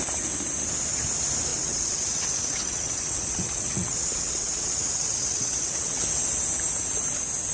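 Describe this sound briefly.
Steady high-pitched chorus of forest insects.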